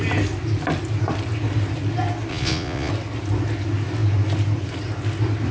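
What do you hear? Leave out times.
Stirring and tossing a filling of minced kefta and rice vermicelli in a metal pan, with scattered sharp clicks of the utensil against the pan over a steady low hum.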